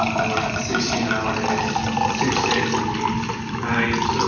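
Tap water running and splashing into a sink.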